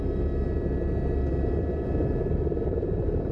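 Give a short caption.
Helicopter flying overhead: a steady, fluttering rotor rumble with a constant high turbine whine over it.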